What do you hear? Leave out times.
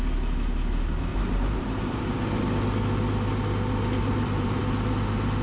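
Tractor engine running steadily inside the cab, with the steady rush of the newly repaired air-conditioning blower. A few clicks come first.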